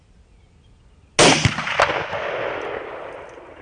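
A single shot from a Sabatti Rover 870 bolt-action rifle about one and a half seconds in: a loud sharp crack, a second sharper crack half a second later, then the report echoing and fading away over about two seconds.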